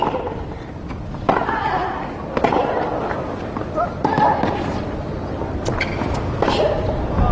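Tennis rally: racket strikes on the ball about every second or so, several followed by a player's short grunt. The point ends with a drop shot.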